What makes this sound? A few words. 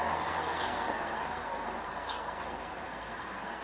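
traffic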